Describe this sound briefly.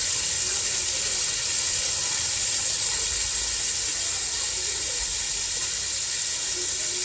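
Water gushing from the delivery pipe of a newly installed 1 HP Texmo submersible borewell pump, a steady rushing hiss.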